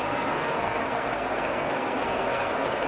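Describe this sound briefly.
Pair of BRCW Class 26 diesel-electric locomotives, Sulzer six-cylinder engines, running as the train moves slowly along the curved platform track.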